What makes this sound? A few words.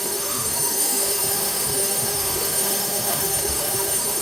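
CNC router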